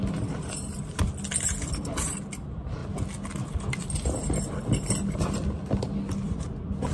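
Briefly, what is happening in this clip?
Belongings being packed into a canvas tote bag on a desk: cloth rustling, with scattered small knocks, clinks and rattles of objects being handled, over a steady low hum.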